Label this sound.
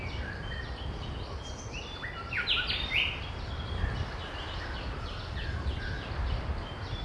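bird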